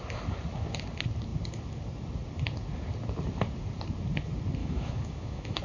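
Log campfire crackling faintly, with scattered, irregular sharp pops.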